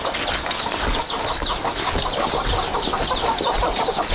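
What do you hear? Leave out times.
Chickens calling.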